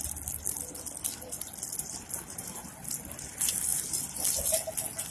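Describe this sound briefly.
Hot oil crackling and spitting in a frying pan over an open flame.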